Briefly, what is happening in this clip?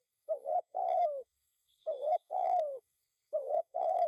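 Spotted dove cooing.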